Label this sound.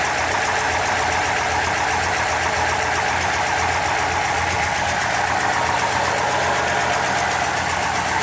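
car engine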